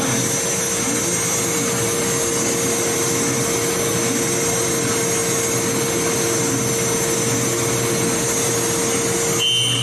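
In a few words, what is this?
CNC mill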